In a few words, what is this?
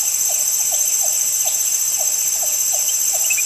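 forest ambience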